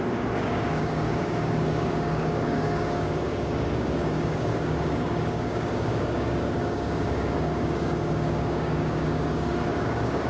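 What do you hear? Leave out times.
A Boeing B-17G's four Wright R-1820 Cyclone nine-cylinder radial engines running steadily at climb power, heard inside the fuselage as one loud, even drone with a few steady held tones.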